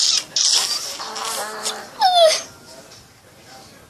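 A young girl giggling in short breathy bursts and squeaks, with a high squeal that falls sharply in pitch a little past two seconds in.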